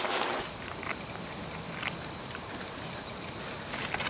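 Insects chirring steadily in one high, even band, starting abruptly just under half a second in; before that, a brief rustle with a few light clicks.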